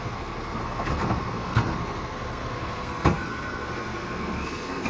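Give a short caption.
Autocar ACX garbage truck running at low speed.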